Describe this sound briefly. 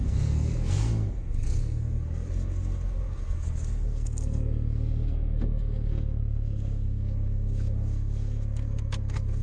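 Turbocharged Honda Civic four-cylinder engine running steadily at low revs.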